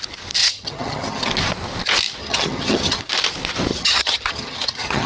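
Workshop handling sounds of bar clamps being fitted and tightened around a glued wood block, played back sped up eight times: a fast, irregular jumble of short clatters and rustles.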